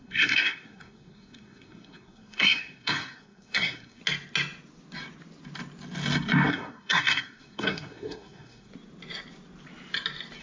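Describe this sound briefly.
Metal fork and spoon scraping and clinking against a ceramic plate as food is scooped up: a soft scrape early on.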